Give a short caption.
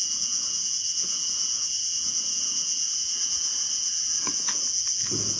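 Steady, high-pitched drone of insects chorusing.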